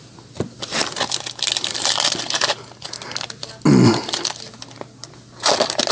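Foil trading-card pack wrapper crinkling as it is handled, then tearing open with a loud rip near the end.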